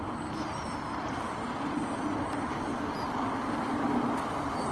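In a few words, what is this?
RC airplane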